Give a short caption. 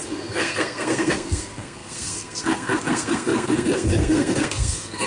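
Graphite pencil scratching faintly on drawing paper in short strokes.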